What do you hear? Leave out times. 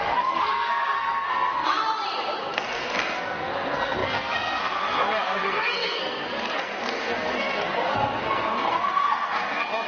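A group of girls' voices shouting and chanting a cheer, echoing in a gym, with scattered claps and thumps.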